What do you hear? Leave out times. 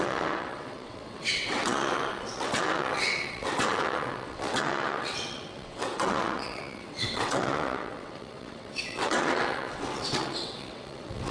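Squash ball struck back and forth in a long rally.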